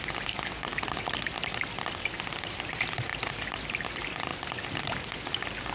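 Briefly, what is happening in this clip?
Rain falling steadily into a sheet of standing floodwater: a dense, continuous splashing of countless individual drops hitting the water.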